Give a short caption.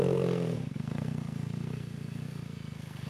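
BMW GS adventure motorcycle engine revving up and down several times under load as the bike is worked free of long grass.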